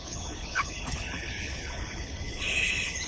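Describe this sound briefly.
Rainforest birds calling over a steady high-pitched background drone.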